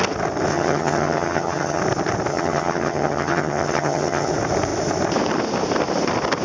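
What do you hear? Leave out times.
Strong wind buffeting the microphone in gusts over the rush of water around a sailing yacht heeling in rough, whitecapped sea.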